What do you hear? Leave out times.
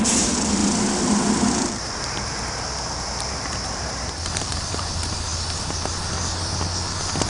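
Outdoor campfire cooking sounds.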